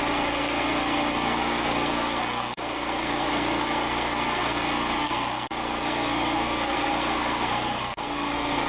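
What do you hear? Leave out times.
Portable band sawmill's gas engine running under load as the band blade saws a board off a squared log.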